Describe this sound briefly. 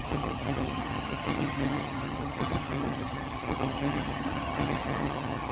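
Passenger train running through a station, its wheels clicking and knocking over the rail joints with a steady hum.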